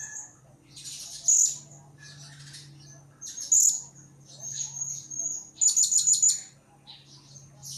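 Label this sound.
hanging parrot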